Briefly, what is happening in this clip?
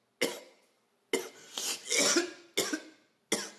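A man in a coughing fit after inhaling cannabis smoke.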